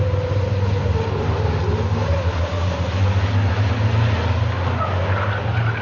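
Racing trucks' diesel engines running hard together through a corner: a loud, steady deep drone with a higher tone that wavers in pitch.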